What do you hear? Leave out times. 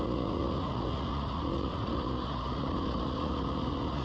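Off-road dirt bike engine running continuously, its pitch rising and falling over and over with the throttle during a hare scramble ride.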